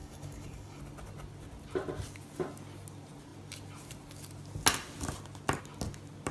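Pen scratching lightly on paper as a line is drawn, then several sharp clicks in the last two seconds as pens are handled, put down and picked up, over a low steady hum.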